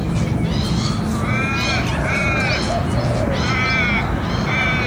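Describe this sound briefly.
Australian magpies calling softly.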